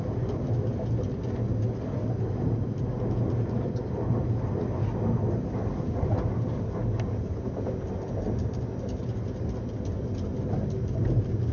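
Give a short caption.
Eurostar high-speed train running on the track, heard from inside the passenger coach as a steady low rumble, with faint ticks now and then.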